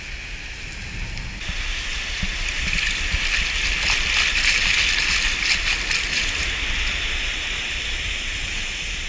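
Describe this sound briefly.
Surf at the water's edge with wind rumbling on the microphone.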